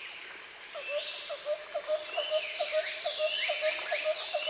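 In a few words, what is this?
birds and insects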